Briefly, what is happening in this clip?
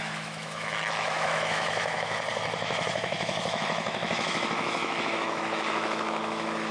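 Magni Gyro M16 gyroplane's Subaru engine and pusher propeller running as it flies low over the field. The pitch and loudness rise and fall several times as it manoeuvres.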